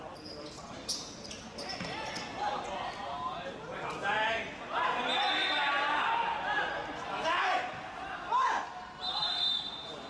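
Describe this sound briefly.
Football being played on a hard outdoor court: sharp kicks and bounces of the ball.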